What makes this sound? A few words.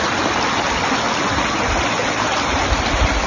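stream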